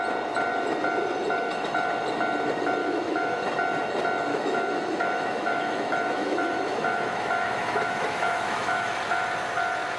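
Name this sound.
crossing bell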